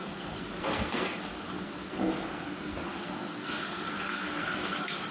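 A wet dish cloth being scrubbed with dish soap under a low stream of tap water in a stainless steel kitchen sink, over a steady hiss, with a couple of knocks against the sink about a second in and just after two seconds.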